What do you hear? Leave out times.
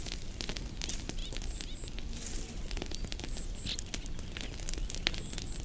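Fire crackling: irregular sharp pops over a steady hiss, with a faint high double chirp a few times.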